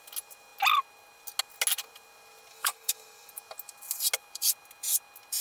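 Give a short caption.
Woven fiberglass cloth rustling and rubbing in scattered short scrapes as it is folded and smoothed flat by hand on a board.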